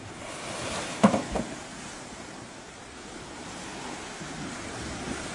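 Surf washing on a beach: an even rush that swells and ebbs. A short sharp thud comes about a second in, with a smaller one just after.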